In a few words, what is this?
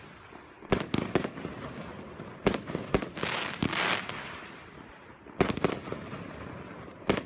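fireworks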